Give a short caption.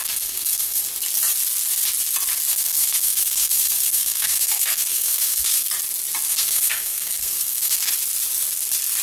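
A few faint clicks.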